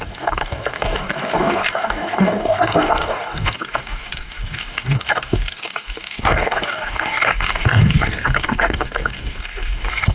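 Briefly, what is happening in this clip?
Underwater sound heard through a camera's waterproof housing: a muffled wash of moving water with many scattered clicks and knocks.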